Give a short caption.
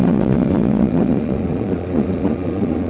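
Motorcycle engine running while riding, heard from the bike with wind rushing over the microphone.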